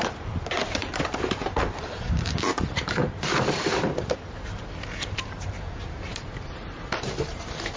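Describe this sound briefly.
Unboxing a glass bathroom scale: a run of irregular knocks, scrapes and crinkles as the cardboard box is opened, the foam packing pieces are pulled out and the plastic-wrapped scale is handled and set against a wooden slatted table.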